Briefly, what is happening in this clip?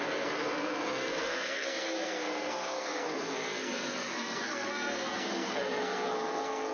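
Modified stock car V8 engines running laps on a paved oval, their pitch rising and falling repeatedly as the cars accelerate down the straights and lift for the turns.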